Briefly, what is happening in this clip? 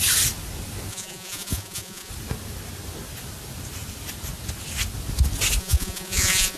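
Hands rubbing and swishing close to the microphone.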